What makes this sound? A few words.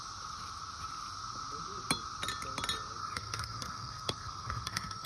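spoon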